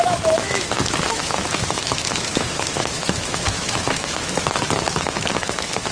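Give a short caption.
A steady, dense crackling patter that runs throughout.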